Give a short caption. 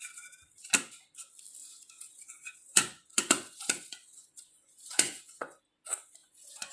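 Hands kneading rice-flour dough in a stainless steel bowl.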